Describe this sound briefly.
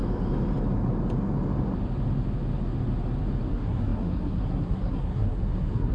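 Steady low rumble of cabin noise inside an Airbus A380 at cruise: engine and airflow noise heard from a passenger seat.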